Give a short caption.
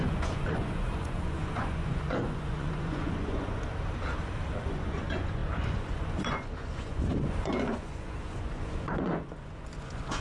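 Semi truck's diesel engine idling with a steady low hum.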